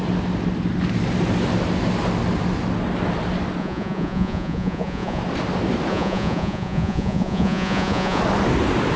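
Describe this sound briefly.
Surf washing up a sandy beach.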